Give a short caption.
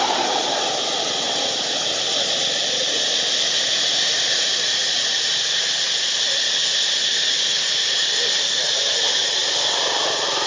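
Steady high-pitched hiss.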